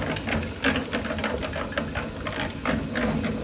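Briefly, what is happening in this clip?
Drum concrete mixer turning, the wet mix and gravel inside clattering in quick, irregular knocks over a steady low motor hum, as the drum is tipped to empty.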